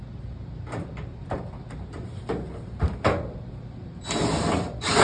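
A screw being fitted into the dryer's panel: a series of small clicks and knocks, then a louder noise lasting about a second and a sharp knock near the end.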